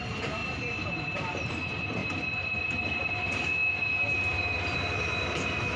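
Railway wheels squealing on a curve: a steady high squeal that drifts slightly lower, over the rumble and clatter of passenger coaches on the track, while a diesel-hauled express passes close alongside on the next line.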